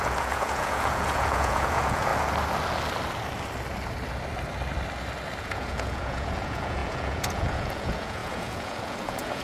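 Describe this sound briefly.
Car driving slowly on a gravel dirt road: tyre crunch and low road rumble, with wind on the microphone.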